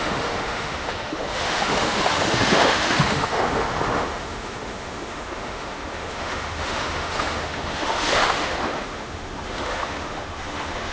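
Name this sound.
surf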